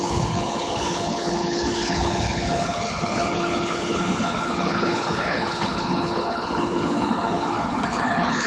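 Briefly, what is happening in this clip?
Boat motor running steadily underway, a constant pitched hum over the rush of wind and water.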